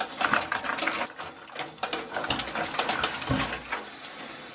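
Shower spray running while hands scrub wet, lathered hair: an irregular, crackly rustle with no steady rhythm.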